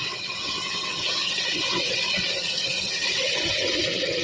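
Clam sukka sizzling in a hot clay cooking pot: a steady hiss that grows a little louder after about three seconds.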